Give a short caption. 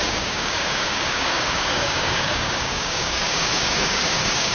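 Tall waterfall falling onto rocks and pool at close range: a loud, steady rush of water and spray.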